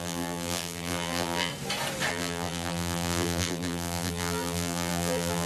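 Fat sizzling and bubbling on a hot steel teppanyaki griddle, with scattered clicks and clinks of metal utensils.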